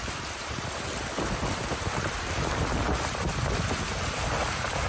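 Floodwater churning and splashing around a car's front and wheels as it drives through a flooded street, with a rumble of wind on the microphone.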